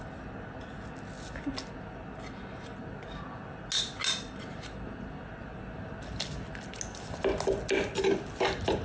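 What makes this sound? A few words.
spoon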